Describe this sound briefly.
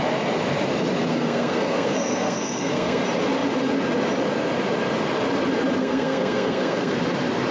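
JR Hokkaido 721 series and 735 series electric train pulling into the platform.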